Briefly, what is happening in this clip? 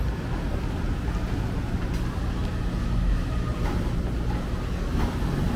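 Steady low rumble of a large vehicle.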